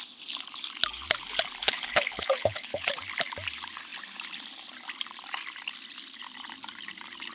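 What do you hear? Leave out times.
Water pouring and sloshing over rice being rinsed by hand in a metal pot.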